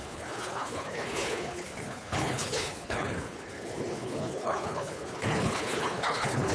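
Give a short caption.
Bowling alley din: background voices and several sudden thuds and crashes, balls and pins striking on nearby lanes.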